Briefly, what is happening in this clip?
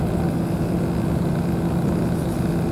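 A steady low mechanical hum at one unchanging pitch, over a faint noisy background.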